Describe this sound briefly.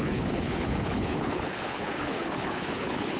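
Wind buffeting the microphone in uneven gusts, over the wash of ocean surf breaking on a beach.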